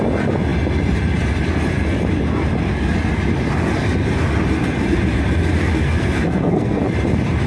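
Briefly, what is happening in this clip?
Freight train wagons rolling steadily past close by: an unbroken rumble with the clickety-clack of steel wheels over the rails.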